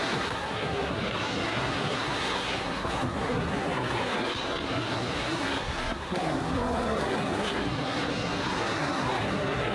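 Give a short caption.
Ocean waves washing onto a sandy shore: a continuous, even rush of surf that swells and eases slightly.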